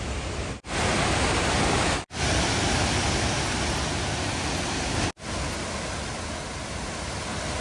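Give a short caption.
Steady rush of falling water from a waterfall, with no pitch to it. The water sound is broken by several abrupt cuts, changing level at each, and is loudest in the later part.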